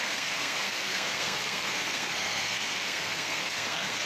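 Heavy rain pouring down onto a wet street: a loud, steady hiss.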